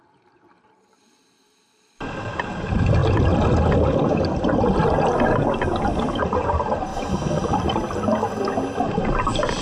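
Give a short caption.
Scuba exhaust bubbles heard underwater: two long bursts of bubbling rush.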